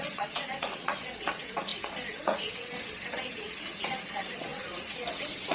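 Food sizzling as it fries in a metal pot while a spoon stirs it, with irregular clicks and scrapes of the spoon against the pot.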